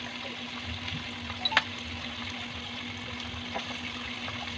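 Pork belly chunks deep-frying in hot oil: a steady sizzling hiss with a few sharp pops of spattering oil, the loudest a little under two seconds in. A faint steady hum runs underneath.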